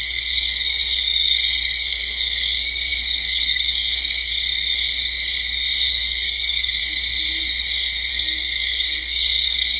Soundscapes > Nature
A short recording of my backyard in the fall of 2025. This is rural northern Arkansas, in the foothills near the Ozark National Forest.